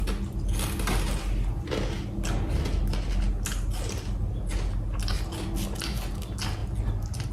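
Monkeys crunching packaged potato chips: a run of irregular, crisp crunches and crackles.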